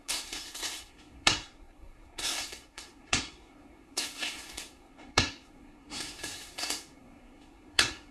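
Go stones being played onto a board one after another as a game sequence is laid out: a series of sharp clacks and short clattering clicks, about one a second.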